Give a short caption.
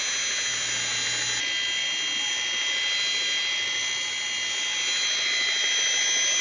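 Milwaukee M18 variable-speed angle grinder driving a pipe-polishing belt attachment, its sanding belt running around a round steel tube with a steady high whine.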